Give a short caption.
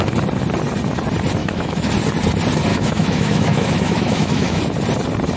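Indian Railways passenger train running: the steady rumble of the coach and its wheels on the track.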